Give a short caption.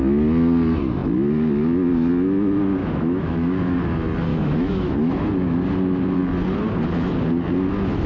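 A 2020 Yamaha YZ250FX dirt bike's 250 cc four-stroke single-cylinder engine under riding load, revving up and falling back over and over as the rider works the throttle.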